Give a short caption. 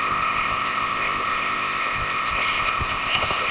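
Gentle sea water sloshing and lapping around a swimming diver and a kayak, under a steady high-pitched whine.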